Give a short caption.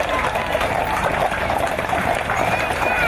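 Hooves of many horses of a mounted escort clattering on the paved road as the column passes, over a crowd's voices.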